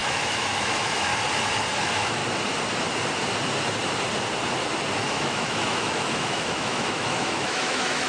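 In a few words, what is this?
smelter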